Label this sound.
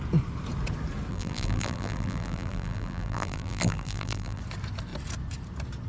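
washer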